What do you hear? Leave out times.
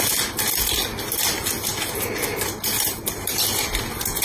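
Scissors snipping and a plastic packet crinkling as the packet is handled and cut open, in short, scattered clicks and rustles.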